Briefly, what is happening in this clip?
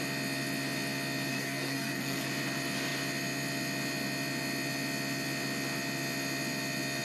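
ASNU injector test bench running a static flow test: a steady hum with the injectors held wide open, spraying test fluid into the measuring cylinders.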